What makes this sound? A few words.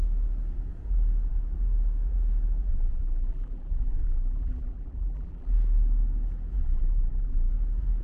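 traffic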